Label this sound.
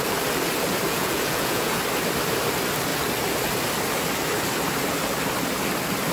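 stream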